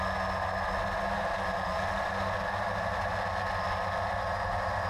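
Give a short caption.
Blade 350 QX2 quadcopter's four brushless motors and propellers in flight: a steady, loud whine and buzz of several close tones whose pitch wavers slightly with the throttle. It is picked up up close by the camera mounted on the drone.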